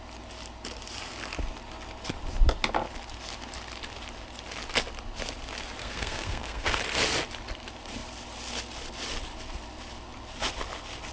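Packaging rustling and crinkling as items are handled and unpacked, with scattered small knocks and clicks; the loudest rustle comes about two and a half seconds in, and a longer one about six and a half seconds in.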